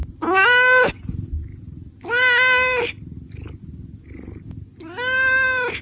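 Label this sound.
cat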